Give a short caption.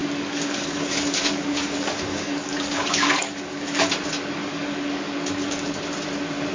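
Water sloshing and splashing in a plastic bucket as a small hand net is swept through it.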